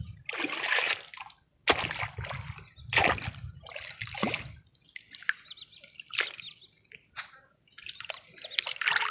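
Shallow paddy-field water splashing and sloshing in several short, irregular bursts as plants are pulled up from the flooded mud.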